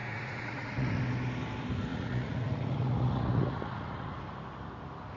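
A motor vehicle passing on a nearby road. Its low engine hum and tyre noise swell to a peak about three seconds in, then fade away.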